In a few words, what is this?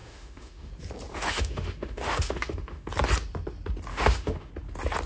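cat play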